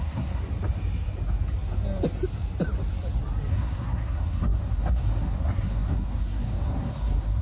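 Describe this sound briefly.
Miniature-railway train wheels rumbling at low speed.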